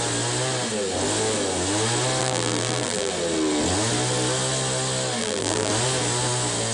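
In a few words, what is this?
chainsaw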